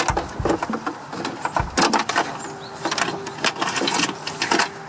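Plastic connectors, clips and the wiring harness of a car door rattling and clicking as they are handled and pulled out by hand: rapid, irregular sharp clicks and knocks.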